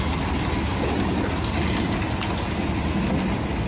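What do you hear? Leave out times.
Steady low rumble of heavy vehicles on the move, with faint light rattles.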